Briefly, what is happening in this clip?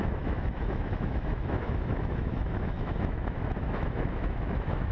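Motorcycle riding along at steady speed, heard as a steady rush of wind on the microphone with the engine running underneath.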